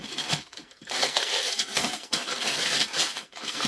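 Tissue wrapping paper crinkling and rustling while a sneaker is handled and packed back into its cardboard shoebox, with a few small knocks of the box.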